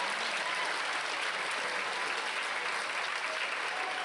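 Large audience applauding steadily, a dense clapping that swells up just before and holds at full strength.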